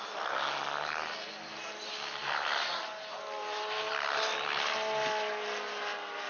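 Large electric scale model BO-105 helicopter in aerobatic flight. A steady drive whine runs under three loud swooshing surges of rotor-blade noise as it manoeuvres, the loudest about four seconds in.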